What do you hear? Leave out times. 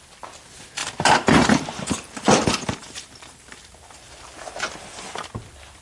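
Footsteps on gravel and scattered knocks and clatter of tools being moved about.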